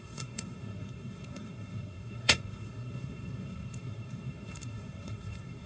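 Trading cards and clear rigid plastic card holders being handled: a few light clicks and one sharp click about two and a half seconds in, over a steady low hum.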